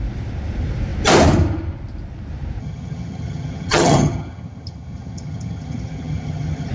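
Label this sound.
pistol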